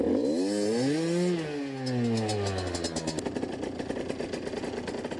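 Enduro motorcycle engine revved once, its pitch rising for about a second and a half and then falling away, then running unevenly at low revs.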